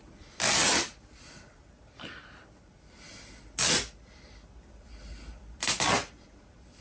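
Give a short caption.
Plush fabric and stuffing of a large stuffed toy dog being torn and pulled apart by hand, in about five short ripping bursts.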